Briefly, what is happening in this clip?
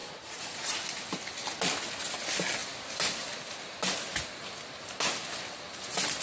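Machete (bolo) chopping into a slender wooden pole.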